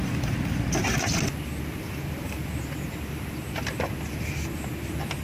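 Light rustling and knocking of bamboo poles and cord being handled as a frame is lashed together, loudest in a short cluster about a second in, with a few faint ticks later. A bird's short chirp trails off at the start.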